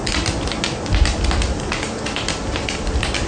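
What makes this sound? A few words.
dog claws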